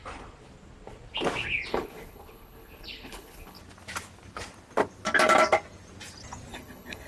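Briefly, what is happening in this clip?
Scattered clicks and metal knocks from parts of an old motorcycle being handled.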